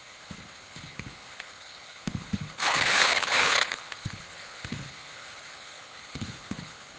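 Ground fireworks going off: scattered dull pops from small firework pieces, and about two and a half seconds in, a loud burst of hissing that lasts about a second.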